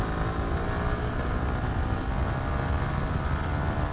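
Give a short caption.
Yamaha R15 v3's single-cylinder engine under way at speed.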